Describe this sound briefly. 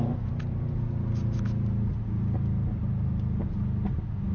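Car engine and road rumble heard from inside the cabin while driving.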